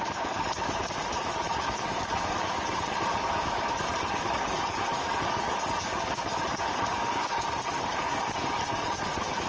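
Vintage stationary engines running steadily, a continuous mechanical clatter of rapid ticks with a steady high hum.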